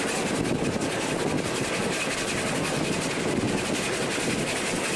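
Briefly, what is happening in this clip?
Steam-hauled train running steadily, heard from an open carriage just behind the locomotive: a constant noise of wheels on rail and the carriage moving along.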